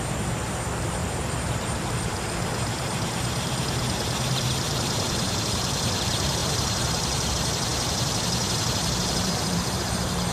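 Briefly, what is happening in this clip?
Outdoor ambience with the siren silent.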